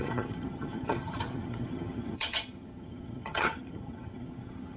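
Sharp metallic clicks as a hand handles the head of a small benchtop drill press: a quick double click about two and a half seconds in and a single click about a second later, over a steady low hum.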